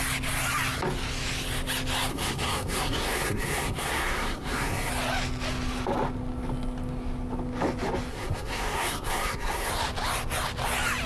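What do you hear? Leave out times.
Stiff-bristled tire brush scrubbing a rubber tire sidewall in quick, repeated strokes, cleaning it with a tire and rubber cleaner.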